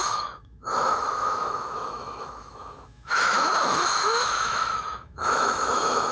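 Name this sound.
snoring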